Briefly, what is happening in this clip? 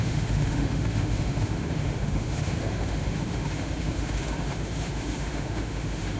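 Steady low drone of a boat's engine under way, with water splashing along the hull.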